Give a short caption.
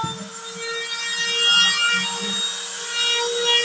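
DIY CNC router carving MDF: its trim-router spindle runs at a steady high whine, while the stepper motors add shifting, stepping tones as the axes move the cutter through the lettering.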